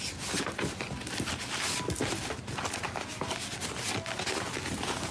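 A stack of white paper slips being flipped through by hand: faint, irregular flicks and rustles of paper, several a second.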